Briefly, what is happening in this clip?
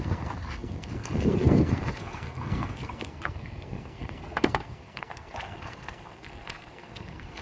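Shallow muddy water sloshing and splashing as people wade through it and grope in the mud by hand, with a few sharp slaps.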